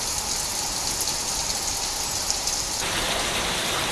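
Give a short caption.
Steady outdoor ambient hiss with no distinct source.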